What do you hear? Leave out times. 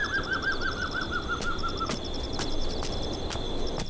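Night ambience of steady insect chirping.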